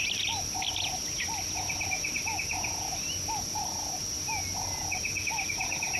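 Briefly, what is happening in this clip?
Savanna insects keep up a steady high-pitched drone while birds call over it with quick chirps and short repeated trills.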